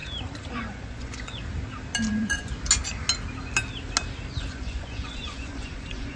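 Scattered light clinks and taps of kitchenware, with birds chirping now and then over a low steady rumble.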